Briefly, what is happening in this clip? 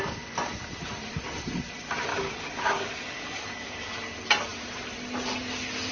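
Pieces of sweet pork sizzling as they fry in a steel wok over a gas flame. A spatula is stirred through them, scraping and knocking against the wok several times.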